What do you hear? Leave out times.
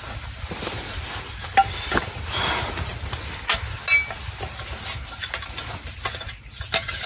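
Metal camping cups, flask and cookware being handled: scattered clinks, taps and knocks.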